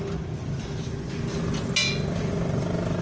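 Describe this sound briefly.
Steady low rumble of road traffic, with a handful of sharp clicks and clinks as chrome crash-guard tubes and tape are handled.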